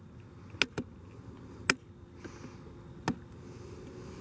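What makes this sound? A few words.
insect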